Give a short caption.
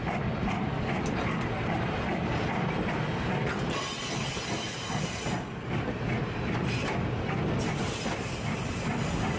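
A train running past on the rails, wheels rumbling and clattering over the track.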